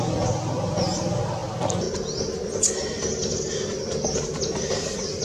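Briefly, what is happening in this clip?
High-pitched chirps and squeaks.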